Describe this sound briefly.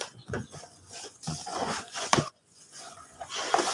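Packing noise: plastic wrapping crinkling and a cardboard box knocked and handled as a portable cassette gas stove is put back into it, in a string of short knocks and rustles.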